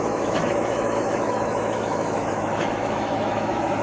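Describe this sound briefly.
Diesel engines of a JCB 3DX backhoe loader and a John Deere 5310 tractor running steadily while the backhoe digs and loads soil.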